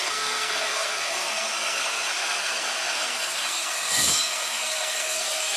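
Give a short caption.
Evolution Rage 3 sliding mitre saw running and cutting through 10 mm aluminium plate clamped in a plywood jig.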